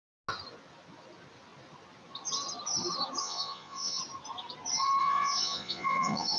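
Garden songbirds chirping: after a brief cut-out of the sound at the start, a run of short, high chirps repeats about two to three a second, with a lower held call joining near the end.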